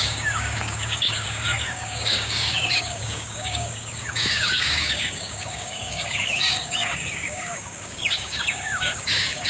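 Birds chirping and calling outdoors: many short chirps and whistles, scattered throughout, over a steady high-pitched hum.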